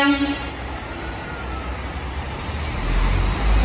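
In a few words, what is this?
truck horn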